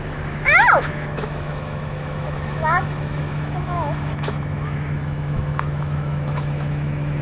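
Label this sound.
animal calls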